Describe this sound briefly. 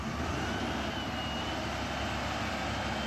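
Diesel engine of a Case wheel loader running hard at high revs while loading, with a high whine on top.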